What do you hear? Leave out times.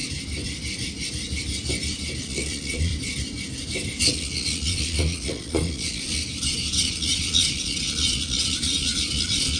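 A carbon-steel-cored kitchen knife is stroked back and forth across an Imanishi Bester #1000 water stone, making a continuous scratchy rasp of steel on stone. The rasp comes from a hard, fast-cutting stone that removes metal aggressively.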